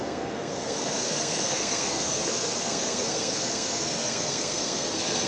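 Busy railway station hall ambience: a steady rushing noise of the hall, joined about half a second in by a loud, high, even hiss.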